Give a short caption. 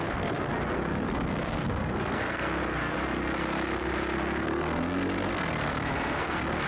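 Motorcycle engine running loud as it rides over rough dirt and gravel, its note rising and falling with the throttle.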